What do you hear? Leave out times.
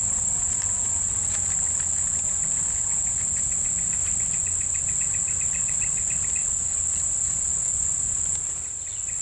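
Steady high-pitched drone of an insect chorus in swampy brush.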